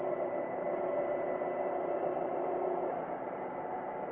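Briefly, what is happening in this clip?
A metal lathe runs, spinning a 722.9 automatic-transmission torque converter in its chuck while the cutting tool works the converter's casing. This is the machining step that opens the welded converter shell for repair. The noise is steady.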